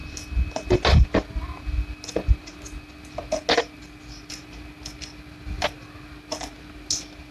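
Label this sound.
handling noise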